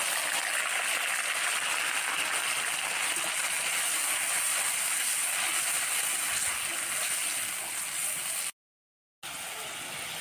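Wet ground spice paste sizzling hard in hot oil in a kadhai. The hiss eases gradually, cuts out for a moment near the end, then goes on quieter.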